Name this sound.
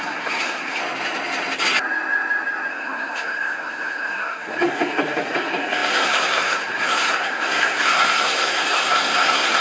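drill bit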